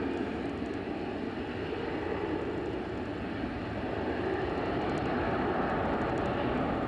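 Boeing 787-9 Dreamliner's jet engines running as the airliner rolls out along the runway just after touchdown: a steady, loud rumble and rush that grows slightly louder about halfway through.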